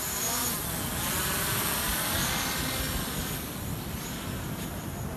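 Quadcopter drone's propellers whirring as it takes off and climbs, a steady whine that grows a little fainter in the second half as it moves away.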